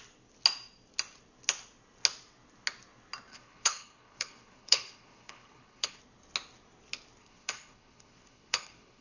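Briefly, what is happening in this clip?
KitchenAid stand mixer running, its flat beater turning batter in the stainless steel bowl.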